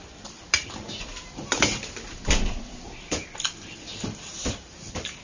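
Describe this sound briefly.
Close-up eating sounds: wet chewing and lip-smacking over a mouthful of noodles, broken by sharp clicks of a fork and spoon against a steel plate and bowl, about half a dozen separate clicks.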